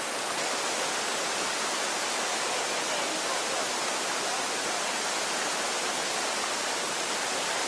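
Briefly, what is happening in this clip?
Rocky mountain creek rushing steadily over boulders and through riffles: a constant, even roar of whitewater.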